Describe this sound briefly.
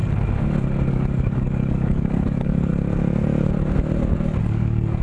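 Sport motorcycle's engine running while being ridden at road speed, its pitch shifting up and down several times with the throttle.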